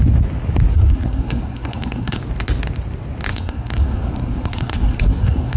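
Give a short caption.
Wood campfire of split logs and branches burning, crackling with frequent irregular sharp pops and snaps and a few low rushing swells.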